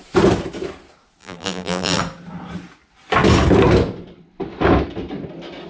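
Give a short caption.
Wooden cutting boards knocking and clattering as they are lifted out of and shuffled about in a kitchen cupboard. There are several loud knocks.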